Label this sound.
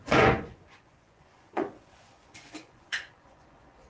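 cabinet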